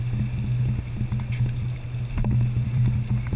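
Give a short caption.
Lady Knox Geyser erupting: a steady, low rushing from its jet of water and steam.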